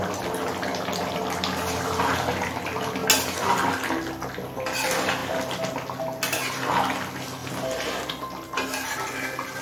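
A thick curry bubbling in a steel kadai while a steel spoon stirs through the gravy, with a few sharp knocks of metal against the pan.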